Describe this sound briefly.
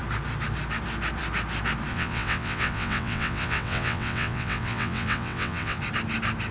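American Bully puppy panting rapidly.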